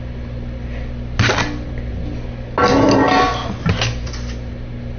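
Metal kitchen utensils clattering as a chef's knife and other tools are handled: a light clink about one and a half seconds in, a louder ringing metal clatter around three seconds, and another clink about a second later.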